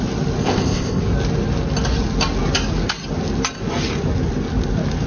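Metal spatula scraping and chopping masala dosa filling on a flat iron griddle, with several sharp clacks of the blade against the hot plate in the middle.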